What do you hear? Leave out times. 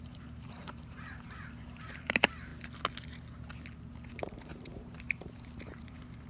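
German Shepherd chewing raw chicken on the bone, with sharp cracks of bone crunching between its teeth.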